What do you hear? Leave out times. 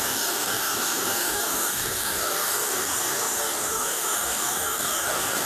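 Plasma torch on a Langmuir CrossFire Pro CNC table cutting stainless steel sheet: a steady, loud hiss of the arc and air jet.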